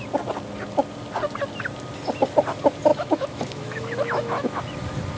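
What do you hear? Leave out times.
A flock of young chickens, about eleven weeks old, clucking and peeping in many short overlapping calls over a faint steady hum.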